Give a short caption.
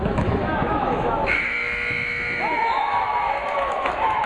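Basketball game in a gymnasium: a ball bouncing on the hardwood court under constant crowd and player voices.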